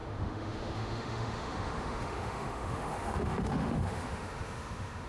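Road traffic: cars driving across a railroad grade crossing. One passes close about three and a half seconds in, the loudest moment, with a few quick thumps.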